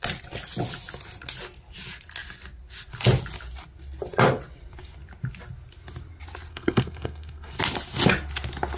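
Clear cellophane shrink-wrap being torn and peeled off a tarot card box by hand. The crackles and rips are scattered at first and come thicker over the last few seconds.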